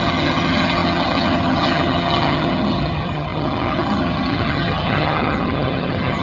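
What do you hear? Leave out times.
Avro Lancaster's four Rolls-Royce Merlin V12 engines droning in flight, fading gradually as the bomber flies away into the distance.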